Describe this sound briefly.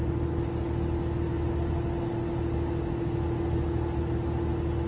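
Mercedes-Benz Citaro C2 LE city bus heard from inside the cabin while driving at a steady speed: an even engine and road drone with a steady whine held at one pitch.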